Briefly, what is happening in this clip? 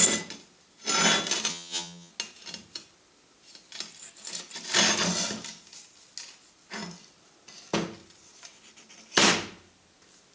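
Slotted steel handrail being bent cold over the edge of a steel bench: a series of irregular metal-on-metal scraping and grinding bursts as it is forced round.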